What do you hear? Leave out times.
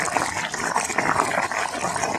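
Chicken karahi simmering in its juices and ghee in a wide iron wok over a wood fire: a steady bubbling and sizzling made of many fine crackles.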